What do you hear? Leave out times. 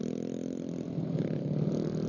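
Several trail dirt-bike engines running and revving over uneven ground, their overlapping pitches rising and falling as the throttles open and close.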